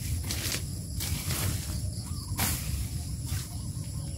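Blade slashing through dry sugarcane leaves and weeds at the base of the cane, a few sharp irregular strikes and rustles about a second apart, over a steady high-pitched hum.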